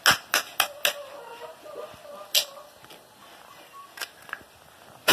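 An egg tapped about four times in quick succession against the rim of a mixing bowl to crack it, followed by a couple of single sharp clicks.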